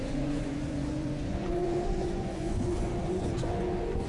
Recording of the beginning of the traditional mass in the St-Martin de Ré church. Good luck to everyone who want to listen to this !